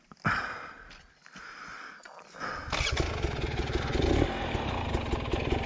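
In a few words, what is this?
dirt bike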